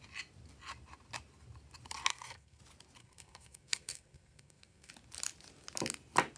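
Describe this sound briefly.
Thin plastic packaging being crinkled and torn open by hand.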